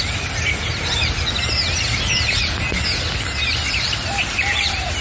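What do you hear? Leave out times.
Birds chirping against low outdoor background noise.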